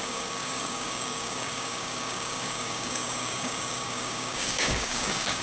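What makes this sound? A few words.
electrical hum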